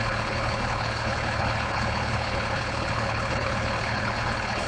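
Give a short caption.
Mercedes-Benz MBE 900 7.2-litre inline-six turbo diesel of a Freightliner M2 106 crane truck running steadily, most likely at idle.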